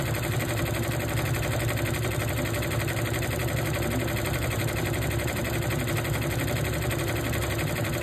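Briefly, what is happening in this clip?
Multi-needle embroidery machine stitching at speed: a steady, rapid needle clatter over the hum of its drive.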